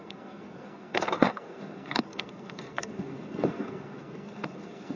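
Handling noise from the recording phone or camera being picked up: a cluster of knocks and rubbing about a second in, then scattered taps and clicks. A steady low hum runs underneath.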